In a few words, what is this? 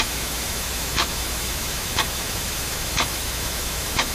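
clock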